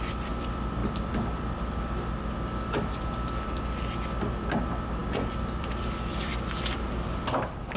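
A few sparse sharp clicks as plastic push-pin body clips are pried out of a plastic radiator cover, over a steady faint hum. Near the end, a burst of louder plastic clatter and handling noise.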